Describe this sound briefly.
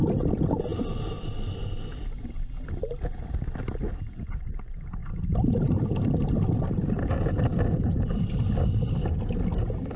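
Scuba diver's regulator breathing heard underwater.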